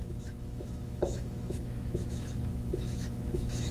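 Dry-erase marker scratching on a whiteboard in a series of short strokes as a word is written by hand, with a sharper tap about half a second in, over a steady low hum.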